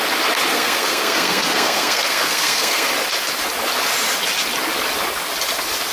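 A herd of African elephants wading and splashing in a shallow waterhole: a steady wash of splashing water with a few faint ticks.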